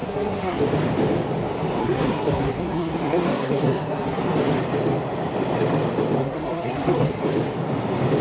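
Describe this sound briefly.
Long container freight train passing through a station at speed. The wagons' wheels clatter over the rail joints in a continuous rhythm over a loud, steady rush of running noise.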